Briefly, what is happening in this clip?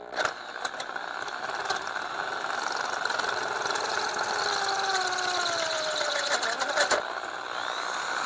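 Handheld corded electric drill boring out a stripped bar-stud hole in a chainsaw's aluminium crankcase.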